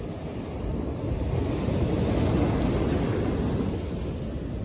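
Ocean surf washing against rock jetty boulders, mixed with wind buffeting the microphone. The rush swells about one and a half seconds in and eases off again.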